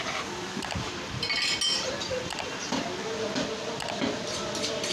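Butcher's steel knives clinking and knocking against each other as they are handled: a few sharp clicks, with a short metallic scrape and ring about one and a half seconds in.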